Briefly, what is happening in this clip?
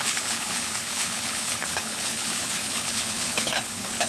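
Chopped bell pepper, onion and pineapple sizzling hard as they fry and are stirred in a pan.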